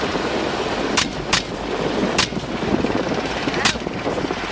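Five rifle shots from a semi-automatic bullpup rifle, unevenly spaced, fired from an open-door helicopter over the steady noise of its engine and rotor.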